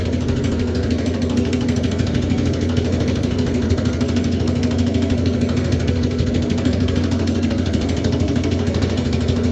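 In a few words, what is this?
car engine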